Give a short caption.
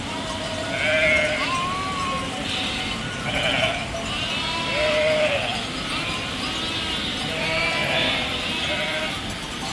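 Steady rush of a small waterfall spilling into a pool, with an occasional bleat from a flock of sheep and goats.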